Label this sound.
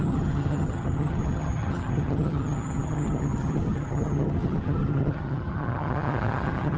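siren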